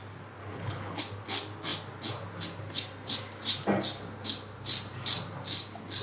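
Safety razor scraping stubble on the upper lip through shaving-cream lather in short, quick strokes, about three a second: a faint, even rasping.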